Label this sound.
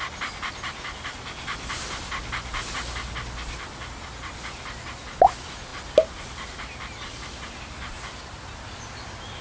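dog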